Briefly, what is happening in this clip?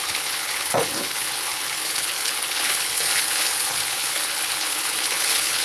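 Chicken, onion and baby corn sizzling steadily in a frying pan as they are stir-fried with a wooden spatula, with small scrapes and taps of the spatula against the pan.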